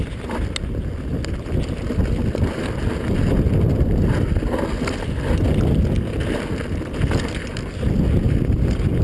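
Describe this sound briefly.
Wind buffeting the camera microphone as an enduro mountain bike descends a dirt forest trail at speed, with the tyres on dirt and repeated knocks and rattles from the bike over bumps.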